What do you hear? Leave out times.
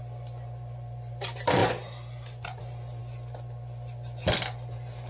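Samsung Galaxy S7 edge metal midframe handled on a wooden cutting board: several sharp knocks as it is set down and turned.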